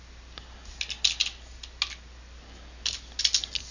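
Typing on a computer keyboard in short runs of keystrokes: a quick burst about a second in, a single stroke near two seconds, and another burst about three seconds in.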